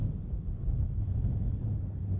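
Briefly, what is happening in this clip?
Strong wind buffeting the microphone in a heavy, gusting rumble.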